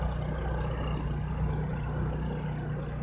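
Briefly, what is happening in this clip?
Homemade karakat's Lifan 24 hp petrol engine running under load as the machine pulls away up a steep dirt hill.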